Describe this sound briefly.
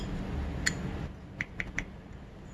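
Small metal carburetor parts being handled and fitted together: a Keihin FCR throttle slide and its plate, with a few sharp clicks and short bouts of light scraping.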